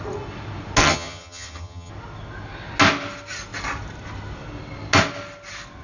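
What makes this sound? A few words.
knife chopping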